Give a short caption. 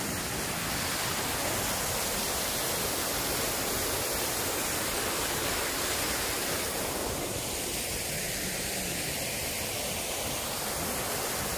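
Steady rush of a small waterfall carrying plenty of autumn water.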